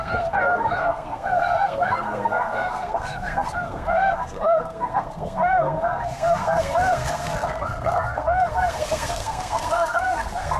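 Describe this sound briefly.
Dense, continuous chorus of snow goose calls: many short, high honks overlapping without a break.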